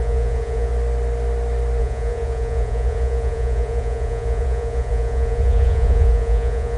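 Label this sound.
electrical hum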